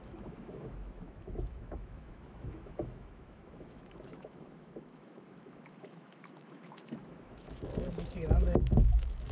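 Kayak moving through water: water lapping and trickling against the hull, with small knocks and clicks. About seven seconds in, a much louder rushing rumble sets in.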